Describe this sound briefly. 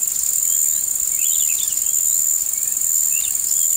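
Steady high-pitched insect chorus.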